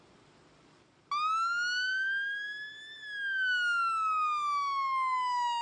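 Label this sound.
siren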